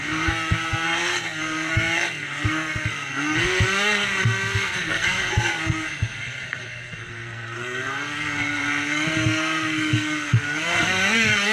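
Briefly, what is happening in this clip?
Small engine of a DRR 90 youth race ATV, revving up and down as it is ridden hard over a rough trail: the pitch climbs and drops again and again with the throttle. Short knocks and rattles from the machine hitting bumps run throughout.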